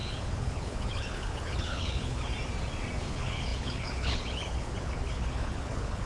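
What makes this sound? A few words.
birds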